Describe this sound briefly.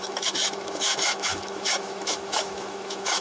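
Table knife spreading Nutella across a thin crêpe on a china plate.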